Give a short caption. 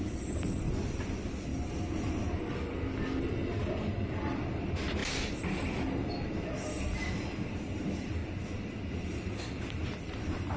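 Passenger train heard from inside a carriage as it runs over the rails: a steady low rumble with sharp clacks as the wheels cross rail joints and points.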